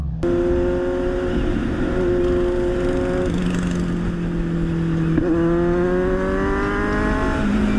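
Motorcycle engine heard from the rider's seat over wind and road noise, with a brief wavering sound at the very start. The engine note holds steady while cruising, then climbs in pitch as the bike accelerates from about five and a half seconds in, and drops at a gear change about seven and a half seconds in.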